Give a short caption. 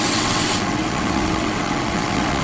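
Lampworking bench torch burning steadily.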